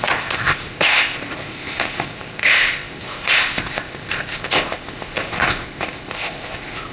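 Plastic bottom cover of a Lenovo IdeaPad 330-15IKB laptop being pressed back onto the chassis. Its clips snap into place with a series of sharp clicks, about seven over six seconds, with scraping handling sounds between them.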